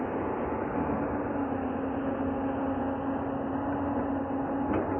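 Hyundai 220-9SH crawler excavator's diesel engine running steadily close by as the machine digs, a constant engine hum with one steady tone.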